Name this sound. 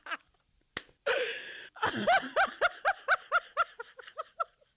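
laughter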